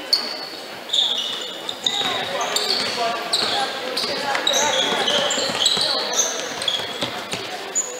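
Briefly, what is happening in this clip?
Basketball game on a hardwood gym floor: a ball dribbling, many short high sneaker squeaks, and players and spectators calling out, with a hall echo.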